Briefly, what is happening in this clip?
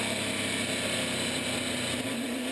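Race car engine running at speed, heard from on board.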